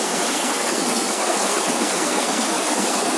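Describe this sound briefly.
Small, fast stream rushing and splashing over rocks: a steady, even rush of water.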